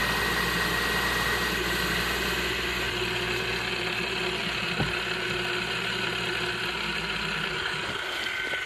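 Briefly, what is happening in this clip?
Cylinder boring bar running steadily while its counterbore cutter is hand-fed into the aluminium jet ski cylinder.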